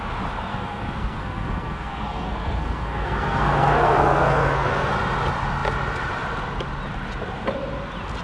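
Wind rushing on a moving microphone over the rumble of small wheels rolling on concrete sidewalk, with a louder swell about three to five seconds in and a few light clicks near the end.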